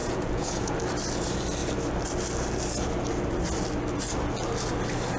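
Short strokes of a 6-inch curved Victorinox knife slicing dry bison hide away from the carcass: a run of faint scratchy crackles and scrapes. A steady low hum runs underneath.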